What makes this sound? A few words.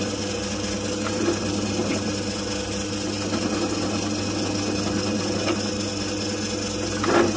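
drill press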